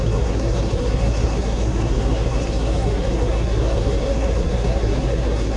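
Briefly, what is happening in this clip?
Scania 143M truck's V8 diesel engine idling steadily, with a constant low hum and a steady tone over it.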